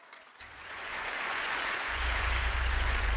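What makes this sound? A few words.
audience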